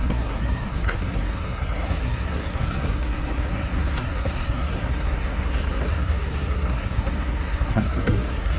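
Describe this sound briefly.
Stretched Toyota SUV hearse's engine idling steadily with a low regular throb, with voices in the background and a few sharp knocks.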